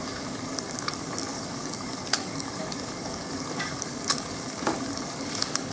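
Butter sizzling in a frying pan under a slice of egg-soaked bread frying as French toast: a steady hiss with occasional sharp pops and crackles.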